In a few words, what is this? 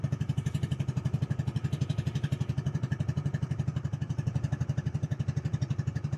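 boat engine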